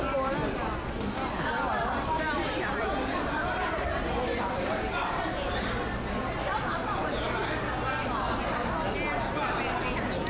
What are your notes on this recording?
Walking through the market, Traffic sound